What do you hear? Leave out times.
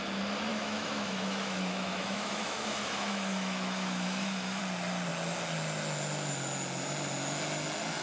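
Pulling tractor engine, a modified John Deere, running flat out as it hauls a weight-transfer sled.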